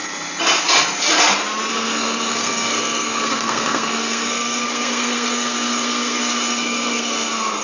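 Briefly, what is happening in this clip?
Electric hand mixer running steadily, its beaters whipping cake batter in a glass bowl.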